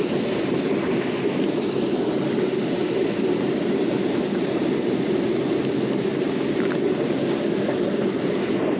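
A steady, even rushing noise with no rhythm and no breaks, the noise the angler wants to move away from.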